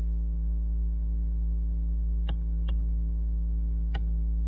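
Loud, steady electrical mains hum, with four short, sharp keyboard key clicks in the second half as answers are typed into the command prompt.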